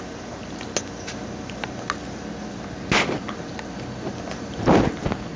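A Norfolk terrier's mouth noises as it chews dry kibble: a few faint clicks, then two short louder crunches about two and a half and four and a half seconds in.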